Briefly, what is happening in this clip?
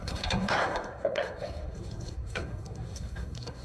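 Ratchet wrench clicking in irregular runs, with sharp metal knocks, as bolts on a diaphragm pump's metal housing are worked loose.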